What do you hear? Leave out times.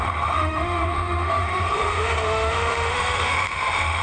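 Winged sprint car engine at racing speed, heard from on board.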